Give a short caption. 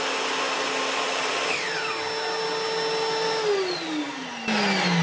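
Table saw with a freshly sharpened blade ripping along a thick hornbeam board: a steady running and cutting noise.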